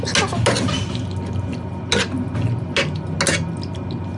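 Kitchen utensils clinking against a pot as pasta is handled, about five sharp taps with short ringing and light wet sounds between them.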